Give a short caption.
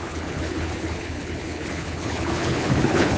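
Sea waves washing in and breaking against shoreline rocks.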